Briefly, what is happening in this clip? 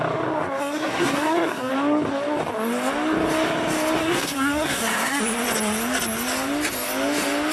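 Volkswagen Scirocco drift car sliding under power: the engine revs up and drops back again and again, over steady tyre squeal and skidding.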